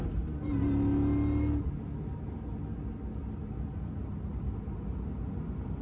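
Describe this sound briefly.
Supercharged 4.6-litre V8 of a 2003–04 Mustang SVT Cobra, heard from inside the cabin through an SLP catted X-pipe and Magnaflow Street Series cat-back, pulling hard under acceleration with a rising supercharger whine.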